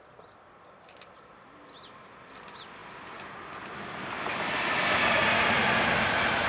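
Electric locomotive hauling a freight train of double-deck car-transporter wagons, approaching and passing close by. Its rumble swells over about four seconds into a steady loud roar of wheels on rails as the wagons go by. A few short bird chirps sound before the train arrives.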